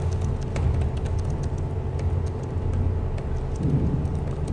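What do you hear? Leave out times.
Laptop keyboard typing.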